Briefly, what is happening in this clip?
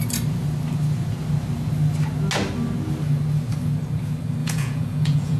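A steady low hum.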